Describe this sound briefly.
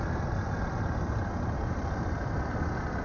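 Radio-controlled model Cub aircraft's motor and propeller droning in flight.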